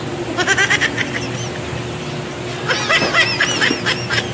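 A bird calling in two quick runs of short, high, repeated chirps, about half a second in and again around three seconds in, over a faint steady hum.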